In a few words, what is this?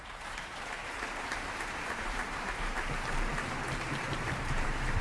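audience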